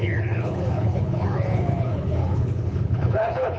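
Stock car engine idling steadily, a low rumble that dips briefly near the end, with people's voices talking over it.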